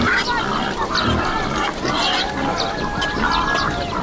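Farmyard fowl calling, a scattering of short honks and calls with no one voice standing out.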